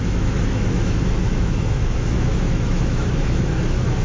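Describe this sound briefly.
Interior noise of a moving transit bus: a steady, loud low rumble of engine and road noise heard from inside the cabin.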